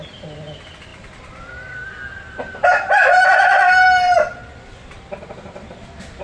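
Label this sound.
rooster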